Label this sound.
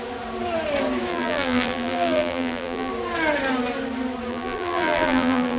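race car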